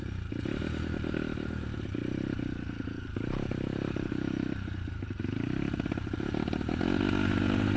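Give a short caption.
Bored-up Kawasaki KLX single-cylinder four-stroke dirt bike engine being ridden, its revs rising and falling with the throttle.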